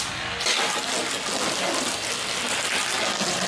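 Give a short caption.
Water jet from a 12 V portable pump sprayer hissing and splashing on a scooter's wet front fairing, with a faint steady hum from the pump.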